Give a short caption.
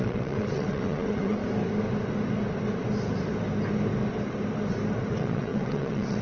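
Gusty wind and rain from a hurricane's outer bands: a steady rushing noise with a low, even hum beneath it.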